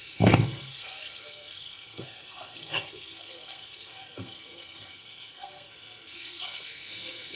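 Pot of water with fried tilapia heating under a glass lid on a gas stove, starting to bubble, with a steady hiss that grows a little louder about two-thirds of the way through. A loud knock comes about half a second in, a sharper click a couple of seconds later, and a few faint ticks between.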